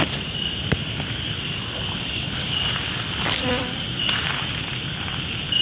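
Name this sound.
insects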